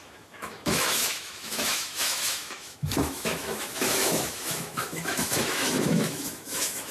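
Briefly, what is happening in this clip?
Cardboard shipping box being unpacked by hand.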